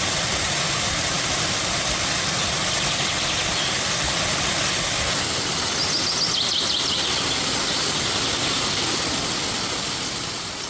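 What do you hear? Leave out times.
Waterfall and stream rushing steadily.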